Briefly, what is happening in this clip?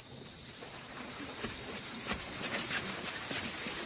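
A steady, high-pitched insect drone, one unbroken tone, with scattered short rustles and scrapes of a woven plastic rice sack being dragged and handled.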